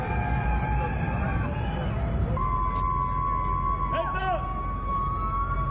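A long, steady, high-pitched siren-like tone that starts about two and a half seconds in and holds to the end. Under it, several voices call out, as from a crowd at a quayside.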